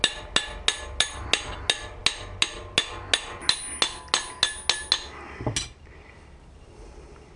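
Light, even hammer taps, about three a second, each with a short metallic ring, driving a new ball bearing into its housing in a Solex moped engine block. The tapping stops about five seconds in, followed by one or two softer knocks.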